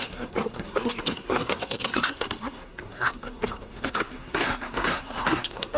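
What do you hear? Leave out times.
Biting and crunching through a thin slab of frozen shaved ice topped with passion fruit pulp, with a steady run of sharp, irregular cracks as the ice breaks and is chewed.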